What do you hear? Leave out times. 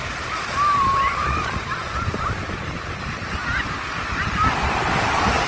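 Surf: small waves breaking and washing up the sand in a steady rush, with wind buffeting the microphone.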